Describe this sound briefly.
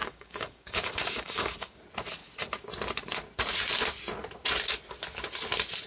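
A sheet of paper rustling and crinkling in the hands as it is folded in half and creased, in short irregular bursts.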